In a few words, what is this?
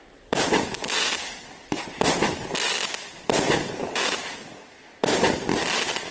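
fireworks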